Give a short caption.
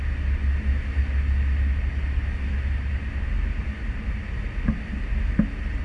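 Cruise ship under way at sea, heard from a stern balcony: a steady low rumble and hiss of wake water and wind. A few faint short knocks come through now and then.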